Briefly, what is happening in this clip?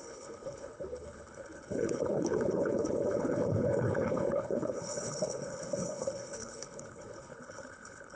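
A diver breathing underwater.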